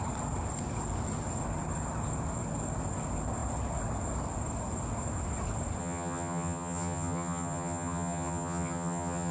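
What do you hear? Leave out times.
Crickets trilling in one continuous, steady, high-pitched tone over a low background rumble.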